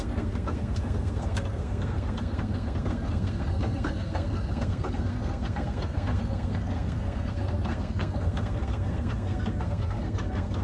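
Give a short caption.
Miniature steam locomotive running along the line, heard from its footplate: a steady rumble of the engine and its wheels on the rails.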